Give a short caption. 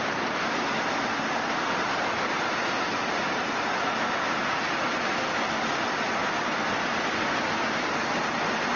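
Freight train of covered hopper wagons rolling past close by: a steady noise of wheels running on the rails.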